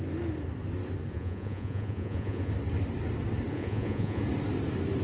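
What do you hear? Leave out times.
Pack of Midwest Modified dirt-track race cars racing, their engines revving up and down through the turns.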